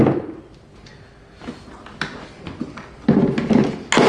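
Plastic clicks and knocks as the 18 V battery is taken out of and pushed back into the battery bay of a Bosch GAS 18V-12 MC cordless vacuum, with the loudest, longer knock near the end.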